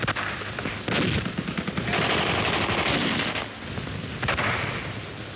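Gunfire: scattered sharp single shots, some coming in quick runs like machine-gun bursts.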